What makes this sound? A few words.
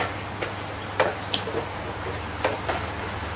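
rain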